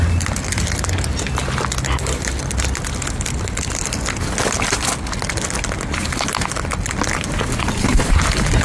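Sulphur-crested cockatoos feeding from a tub of seed mix: a dense, irregular run of small clicks and crackles as their beaks pick through and crack the seeds. There are a couple of dull thumps about eight seconds in.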